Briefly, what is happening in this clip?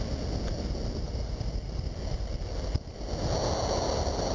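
Wind buffeting the microphone of a camera mounted outside a moving car, over the steady rumble of the car driving on a snow-covered road.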